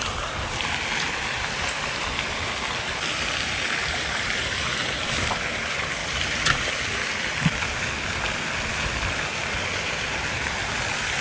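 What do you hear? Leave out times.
Steady rush of water from a pond fountain splashing, with a few faint clicks scattered through it.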